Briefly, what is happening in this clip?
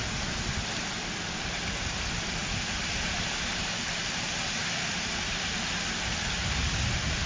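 Wind buffeting the microphone.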